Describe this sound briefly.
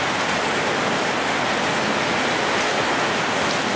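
Heavy tropical rain pouring steadily, pattering on a corrugated metal roof and streaming off its edge.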